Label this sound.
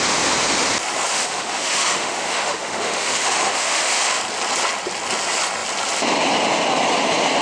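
waterfall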